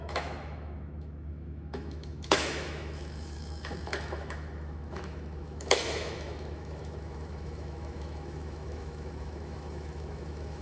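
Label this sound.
bike trainer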